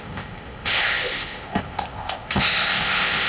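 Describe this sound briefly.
Electric screwdriver backing out the screws that hold a hair dryer's heating element.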